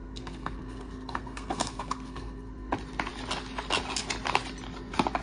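Cardboard packaging being handled: irregular rustles and small clicks as a box insert is lifted and a coiled charging cable is pulled out, busiest and loudest near the end, over a faint steady hum.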